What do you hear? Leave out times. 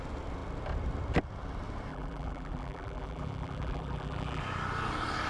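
Motorcycle engine running as the bike rolls along, with road and wind noise.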